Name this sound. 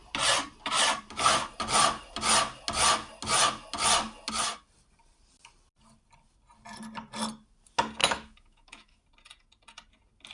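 file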